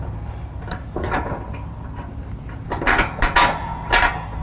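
Light metallic clinks and taps of a steel bolt against steel mounting brackets as the bolt is started by hand; a few soft clinks about a second in, then a cluster of sharper ones in the last two seconds.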